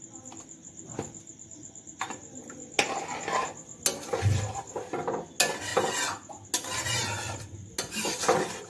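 A metal spatula stirring a wet pea-and-potato curry in a steel wok, scraping and clinking against the pan in repeated strokes from about three seconds in, after a few light clicks.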